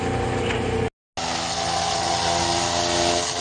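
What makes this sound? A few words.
chaff cutter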